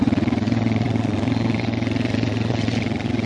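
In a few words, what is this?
motorcycle engine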